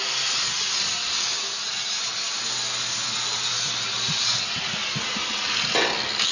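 Handheld angle grinder running against the steel frame rail of a 1937 Lincoln Zephyr, a steady high grinding hiss. It eases off briefly near the end, then bites in again.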